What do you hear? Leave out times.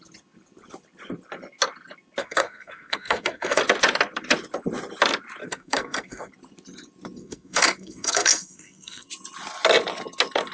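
Rattling and clicking of a Chevy Silverado's plastic radiator grille and its retaining clips as hands work it loose.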